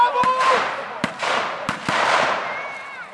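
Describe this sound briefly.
Firecrackers going off: about five sharp bangs at uneven intervals, over shouting and cheering voices.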